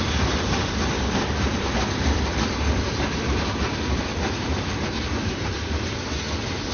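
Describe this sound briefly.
Freight train's open-top hopper cars rolling past: a steady rumble of steel wheels on rail, with repeated clacking as the wheels cross rail joints.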